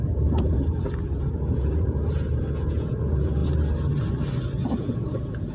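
Car driving on a snowy road, heard from inside the cabin: a steady low rumble of engine and tyres that swells and eases slightly, with a sharp click right at the start.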